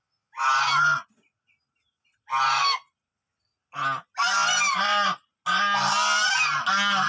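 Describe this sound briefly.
White Chinese geese honking in a run of loud bursts, several calls in quick succession in each, with short silent gaps between the bursts.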